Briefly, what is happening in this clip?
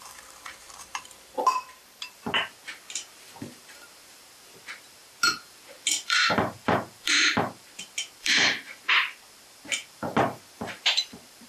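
A spoon and measuring cup clinking and knocking against glass bowls and a glass flour jar while yeast is stirred and flour is scooped. The knocks come irregularly.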